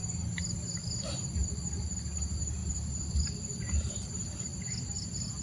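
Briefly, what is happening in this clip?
A steady, high-pitched insect chorus of cicadas or crickets, over a low rumble with scattered clicks.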